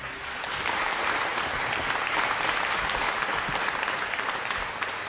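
Audience applauding, swelling about a second in and fading near the end.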